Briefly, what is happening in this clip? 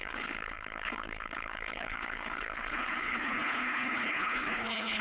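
Honda Civic Type R hillclimb car's four-cylinder engine heard from inside the cabin, running hard through the bends.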